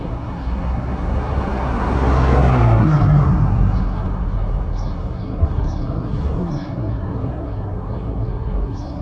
Berlin: Vermessungspunkt Maybachufer / Bürknerstraße - Klangvermessung Kreuzkölln ::: 24.05.2011 ::: 10:33
Berlin, Germany